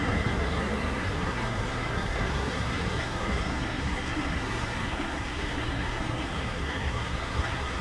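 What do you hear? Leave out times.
LMS Black 5 steam locomotive 44871 and its train of teak coaches rolling slowly by, a steady rumble with a hiss over it.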